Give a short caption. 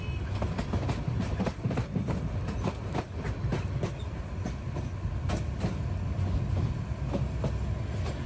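Intercity passenger train running, heard from inside a moving coach by its open doorway: a steady low rumble of wheels on the rails, with frequent irregular clicks as the wheels pass over rail joints.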